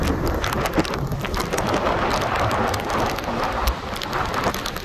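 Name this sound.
ocean surf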